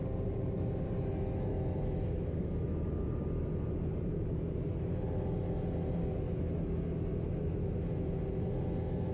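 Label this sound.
car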